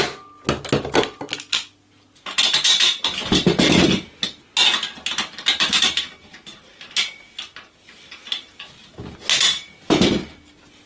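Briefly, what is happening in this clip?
Hand pop-rivet gun setting rivets through aluminium corner brackets, with sharp snaps and clanks of the metal frame handled on a wooden workbench.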